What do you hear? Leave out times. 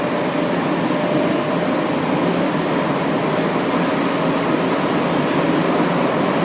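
Interior of a rubber-tyred 1966 MR-63 Montreal Metro car running through the tunnel.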